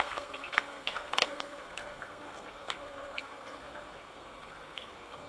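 Cats eating from a shared plate: scattered faint wet clicks and smacks of chewing, with a thin wavering buzz of a fly under them.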